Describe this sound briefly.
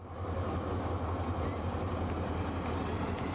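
Diesel locomotive hauling a passenger train past close by: a steady low engine drone over the continuous rumble of the carriages on the rails.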